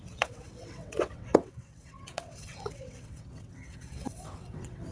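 Dry mud balls crunched and crumbled by hand in loose powdery dirt: a soft gritty rustle of dirt sifting through fingers, broken by several sharp crunchy cracks, the loudest about one and a half seconds in.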